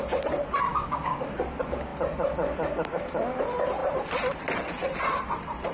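Chickens clucking in quick, repeated short calls, with a few sharp clicks in between.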